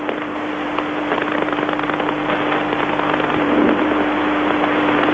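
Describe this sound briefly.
Steady stadium crowd noise at a cricket ground, heard through an old television recording. It is dotted with many small crackles and carries a steady low hum.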